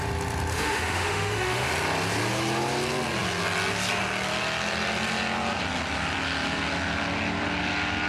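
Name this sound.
drag racing car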